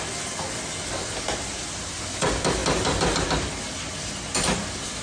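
Ground beef sizzling steadily in a frying pan. About halfway through, a metal spoon knocks against a pot in a quick run of about seven clinks, with two more near the end.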